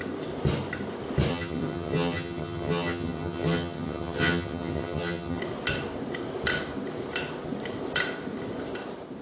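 Front-loading washing machine drum tumbling a load of sandals in water, with a steady slosh and sharp knocks about four every three seconds as the sandals drop against the drum. The knocks stop and the sound dies away near the end as the drum slows.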